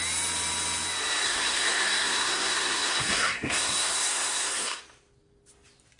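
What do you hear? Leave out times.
Cordless drill boring through a metal bracket on a belt grinder.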